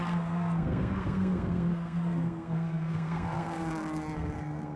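Ford Fiesta race cars running hard at racing speed as they pass one after another, engine notes stepping in pitch. A car passes close about three and a half seconds in, its engine note falling in pitch as it goes by.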